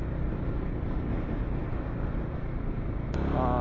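Bajaj Dominar 400's single-cylinder engine running at a steady cruising speed, under a constant rush of wind and road noise on the bike-mounted microphone. Near the end the sound changes abruptly and a voice begins.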